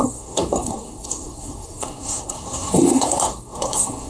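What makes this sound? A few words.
handling noise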